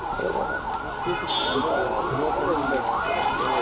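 Indistinct chatter of many overlapping voices, with faint quick clicks above it.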